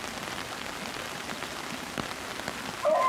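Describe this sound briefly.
Steady rain falling on the foliage.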